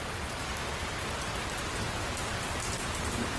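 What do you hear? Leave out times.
Steady rain falling: an even hiss with fine ticks of individual drops, unchanging throughout.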